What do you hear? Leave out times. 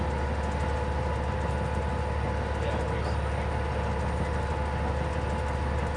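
Cabin of a 1992 Stewart & Stevenson Apollo T-40 transit bus cruising at freeway speed: the steady, deep drone of its Detroit Diesel Series 50 engine with road noise and a few held whining tones.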